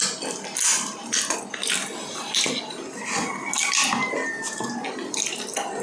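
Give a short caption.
Close-miked wet eating sounds: lip smacking, chewing and sucking as two people eat yellowfin tuna with their fingers, with many sharp mouth clicks.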